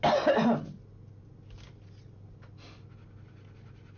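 One short, loud cry with pitch that bends and falls, about a quarter second in, much louder than the speech around it.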